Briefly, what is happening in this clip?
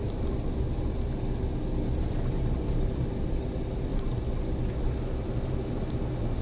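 Semi truck cruising on a snow-covered highway, heard inside the cab: a steady low drone of the engine and tyres.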